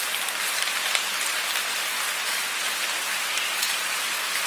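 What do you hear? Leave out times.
Steady rain falling on a surface: a dense, even hiss of drops with many small individual drop ticks, without thunder.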